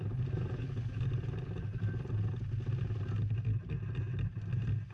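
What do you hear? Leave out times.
Strong wind buffeting the microphone in a loud, fluttering rumble, over the rush of water along the hull of a sailboat heeled under sail.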